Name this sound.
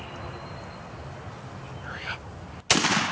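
shotgun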